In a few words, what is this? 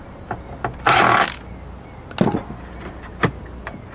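cordless drill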